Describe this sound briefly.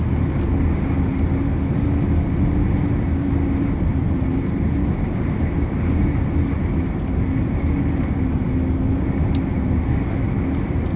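Highway bus cruising at speed, heard inside the cabin: a steady low drone of engine and road noise with a humming tone that wavers slightly in pitch.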